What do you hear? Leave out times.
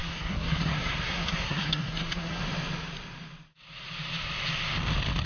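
Loud, buffeting wind rushing over a helmet-mounted camera's microphone during a skydive and parachute opening.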